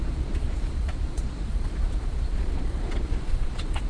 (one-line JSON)
{"title": "“Sunsetsound 2020, Levice” a soundwalk in four movements: September 5th & December 21st 2020. SCROLL DOWN FOR MORE INFOS - “Sunsetsound 2020, Levice” a soundwalk in four movements: fourth movement.", "date": "2020-12-21 10:07:00", "description": "“Sunsetsound 2020, Levice” a soundwalk in four movements.\nSoundwalk in four movements realized in the frame of the project Sunsetsound.\nMovements 1 & 2: Levice, CN, Italy, Saturday, September 5th, 2020:\nFirst movements: start at 5:23 p.m. end at 6:01 p.m. duration 35’29”\nSecond movement: start at 6:33 p.m. end at 7:21 p.m. duration 48’02”\nTotal duration of recording: 01:23:05\nMovement 3&4: same path as Movements 1&2, Monday December 21st at Winter solstice (for this place solstice will happen at 10:02 a.am.).\nThird movement: start at 9:11 end at 10:06, total duration 55’ 13”\nFourth movement: start at 10:07 end at 11:03, total duration 55’ 39”\nAs binaural recording is suggested headphones listening.\nAll paths are associated with synchronized GPS track recorded in the (kmz, kml, gpx) files downloadable here:\nfirst path/movement:\nsecond path/movement:\nthird& fourth path/movement:", "latitude": "44.54", "longitude": "8.16", "altitude": "546", "timezone": "Europe/Rome"}